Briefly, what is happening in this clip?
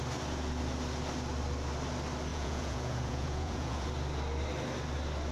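Passenger train rolling slowly alongside the platform, with a steady low engine hum and rumble from the carriages.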